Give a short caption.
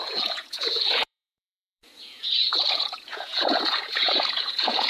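Bare feet wading through shallow floodwater in a paddy field, splashing and sloshing with each step.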